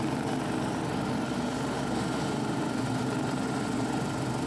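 Airbus H175 helicopter on the ground with its twin turboshaft engines running and main and tail rotors turning: a loud, steady turbine and rotor sound.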